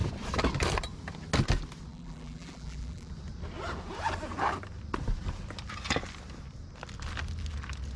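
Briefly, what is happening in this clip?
Items being handled and rummaged in a cardboard box: rustling plastic and bags with several sharp knocks.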